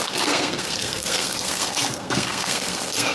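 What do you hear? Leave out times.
Hand squishing, folding and turning raw meatloaf mixture of ground meat and ketchup in a bowl: irregular squishing strokes, fairly quiet.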